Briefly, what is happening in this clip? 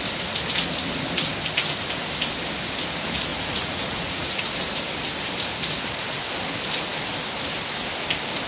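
Steady rain falling on trees and waterlogged ground, with frequent sharp ticks of single drops landing close by.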